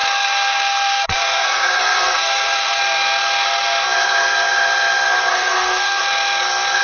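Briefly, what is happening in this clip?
Milling machine spindle running with a steady whine while a drill and end mill cut holes and slotted holes through a welded steel bracket.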